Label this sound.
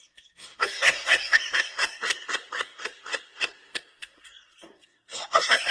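laughter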